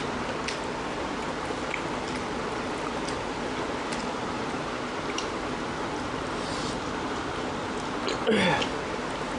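People eating rice and chicken curry by hand: faint chewing and squishing with small mouth clicks over a steady hiss. About eight and a half seconds in comes a short voiced sound rising in pitch.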